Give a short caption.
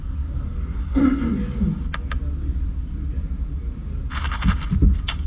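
Scattered light clicks and taps from handling makeup brushes and an eyeshadow palette, picked up close by a clip-on microphone over a steady low hum.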